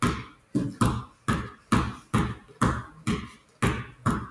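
Basketball dribbled on a hardwood floor in a steady rhythm, about two bounces a second, as it is passed back and forth between the legs from hand to hand.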